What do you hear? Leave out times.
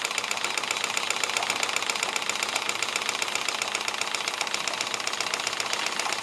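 Model steam engines running, a Stuart D10 twin-cylinder engine and a Stuart beam engine, giving a fast, even clatter over a steady hiss.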